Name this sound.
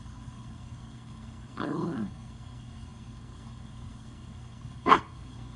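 dog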